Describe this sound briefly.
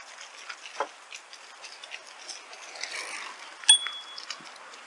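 Bicycle riding along a park pathway: small irregular clicks, rattles and ticks from the bike and tyres over a light hiss.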